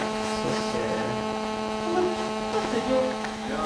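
A steady electrical buzz with a string of evenly spaced overtones, faint voices underneath; the buzz cuts off near the end.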